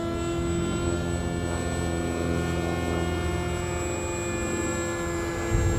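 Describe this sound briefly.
Radio-controlled Depron flying-wing model plane's motor and propeller buzzing overhead, its pitch sliding slowly down and up as it flies.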